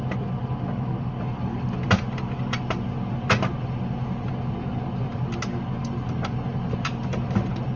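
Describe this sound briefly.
Pickup truck engine idling steadily.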